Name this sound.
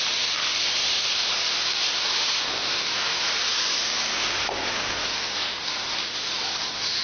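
sizzling oil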